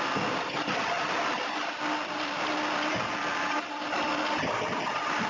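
Loud, steady machinery noise from a CNC forging hammer at work on a red-hot billet, with a hum that comes and goes every second or so and a few dull knocks.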